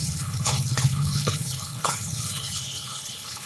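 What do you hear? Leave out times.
Sliced onions sizzling in hot oil in a karahi, with a metal spatula scraping and knocking against the pan several times as they are stirred.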